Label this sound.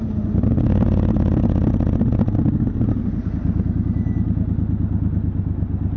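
motorcycle engine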